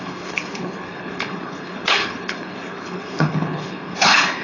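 Soldering flux popping and crackling under a soldering iron tip as solder is run along the pins of a quad flat pack chip: a few sharp, irregular pops, the loudest about two seconds in with a brief sizzle, and another crackling sizzle near the end.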